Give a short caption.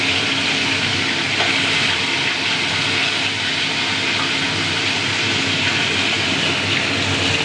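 Fish pieces frying in hot oil in a steel wok, a steady, even sizzle.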